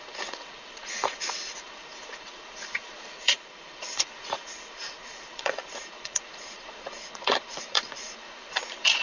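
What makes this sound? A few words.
hand tools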